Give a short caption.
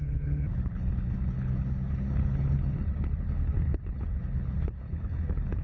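BMW K1200S inline-four motorcycle engine running while riding, heard from the rear of the bike, its pitch rising and falling several times with the throttle, with a high whine at times.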